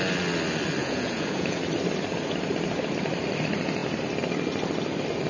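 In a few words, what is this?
engine and water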